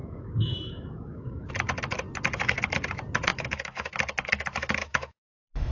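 Rapid, irregular clicking like typing on a keyboard, starting nearly two seconds in and stopping abruptly a little past five seconds.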